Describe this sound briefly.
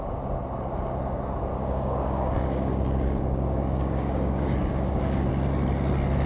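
Vehicle engine and road noise at highway speed.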